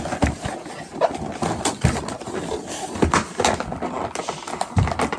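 Cardboard boxes being handled as rubber basketballs are worked out of them: irregular knocks, scrapes and rustles, the sharpest knock about three seconds in.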